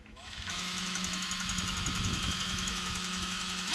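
Makita cordless drill turning a large sailboat winch through a winch-handle adapter. It starts about half a second in and runs steadily with a whine and a fast even ticking, then speeds up and gets louder just before the end.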